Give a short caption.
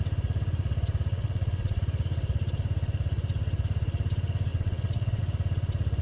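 A steady low engine drone, even in level throughout.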